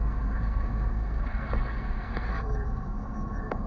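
Steady low rumble of a car's engine and tyres heard from inside the cabin while driving, with a single sharp click near the end.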